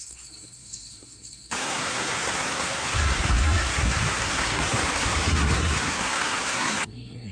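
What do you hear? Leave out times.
Rain falling in a steady hiss.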